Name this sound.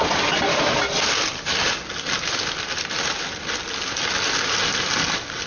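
plastic bag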